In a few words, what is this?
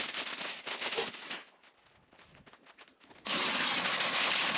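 pressure washer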